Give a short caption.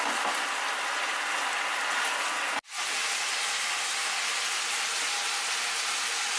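A chef's knife cutting through a stack of flatbread wraps on a wooden chopping board, with scattered taps of the blade against the board.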